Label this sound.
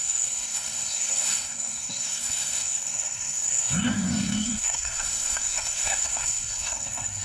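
lion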